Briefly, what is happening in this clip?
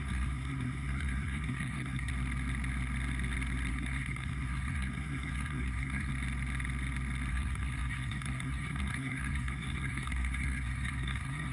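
BBV 2+2 hovercraft running at a steady cruising speed: its engine and fan make a loud, even drone with no change in pitch.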